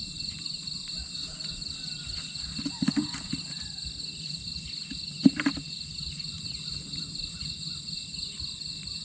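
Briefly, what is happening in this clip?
Insects chirping in a steady, rapidly pulsing high drone.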